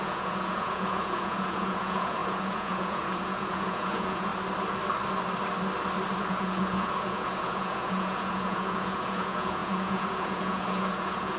Derriaghy Riverpath Park, Dunmurry, Belfast, Lisburn, Reino Unido - Twinbrook Manhole
Small water stream running underground Twinbrook river path
Belfast, Lisburn, UK, 22 April 2014